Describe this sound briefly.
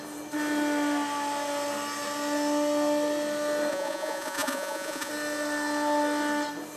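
CNC engraving machine's spindle running steadily with a whine as its cutter engraves lettering into an engraving-laminate plate. The cutting noise drops away briefly several times.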